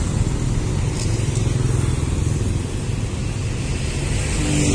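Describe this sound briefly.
Road traffic.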